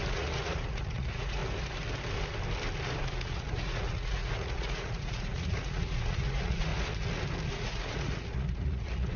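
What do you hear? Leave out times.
Heavy rain beating on a car's roof and windshield, heard from inside the cabin over the steady low hum of the car's engine.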